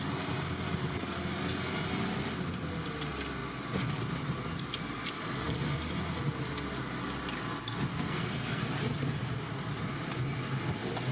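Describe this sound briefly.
UAZ-469 engine heard from inside the cab, pulling the 4x4 slowly through deep snow.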